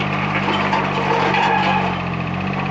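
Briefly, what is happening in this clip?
Utility vehicle engine running at low speed while towing.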